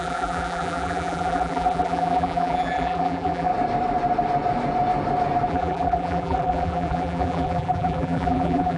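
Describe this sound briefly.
Nose Electric Railway 3100 series electric train pulling out of the station.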